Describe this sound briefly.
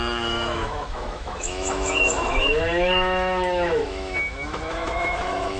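Cows mooing: several long, low calls one after another.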